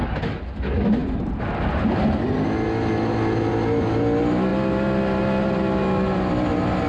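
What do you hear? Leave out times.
Supercharged blower drift car's engine heard from inside the cockpit during a drift run, its revs climbing and falling over and over.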